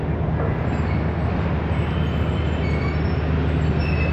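Express train's passenger coaches rolling slowly past, wheels running over the rails with a steady low hum and a few faint, brief high wheel squeals as the train comes into the station.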